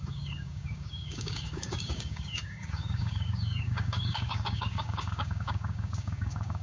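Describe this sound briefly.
Small wild birds chirping in short, quick notes over a steady low rumble.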